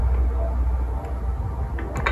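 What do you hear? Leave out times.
A few sharp clicks and a knock from hands working plastic parts and hoses at an engine bay's coolant expansion tank.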